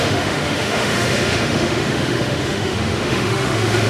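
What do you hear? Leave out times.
Steady street traffic, with motorbike engines running and passing.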